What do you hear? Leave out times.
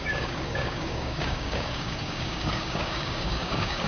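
Quarter-scale electric streetcar rolling along its track, a steady rumble with many irregular wheel clicks over the rails.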